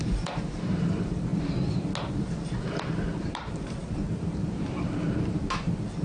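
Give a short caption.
Metal spoon clinking against an enamel bowl while stirring thick porridge, about six sharp clinks spread irregularly, over a steady low hum.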